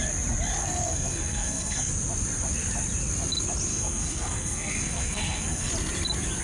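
Steady high-pitched insect drone, with scattered short animal calls over it.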